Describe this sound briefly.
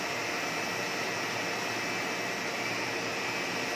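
Plastic blown-film extrusion machine running: a steady whirring machine noise with a few faint steady tones, unchanging throughout.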